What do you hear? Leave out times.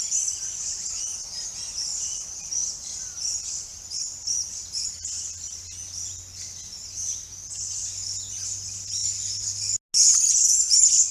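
Dense, continuous background chorus of high-pitched chattering and screeching from many lorikeets and parrots.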